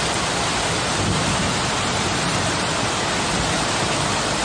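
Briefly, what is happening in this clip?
Heavy rain pouring steadily onto a hard surface, a dense even hiss.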